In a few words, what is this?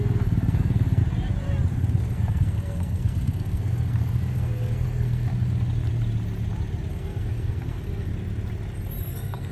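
pickup truck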